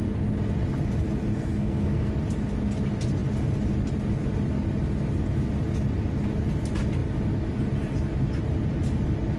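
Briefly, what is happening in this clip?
Cabin noise of an Airbus A350-1000 taxiing: a steady low rumble from its Rolls-Royce Trent XWB engines at low thrust and the rolling airframe.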